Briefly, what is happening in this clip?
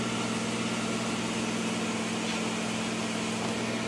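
Microwave oven running with a steady electrical hum, broken by a few brief ticks.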